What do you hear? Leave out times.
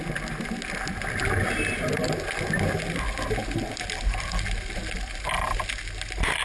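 Underwater sound picked up through a GoPro housing: a steady watery hiss with scattered clicks, broken by bursts of bubbling from a diver's exhaled breath.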